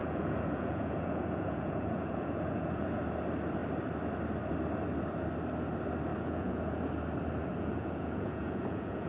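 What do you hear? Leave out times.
Steady low drone of a passing inland cargo barge's diesel engine over an even rushing noise of water and wind.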